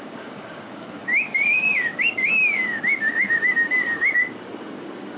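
A person whistling a wavering, warbling high note with quick trills and dips. It starts about a second in and lasts about three seconds.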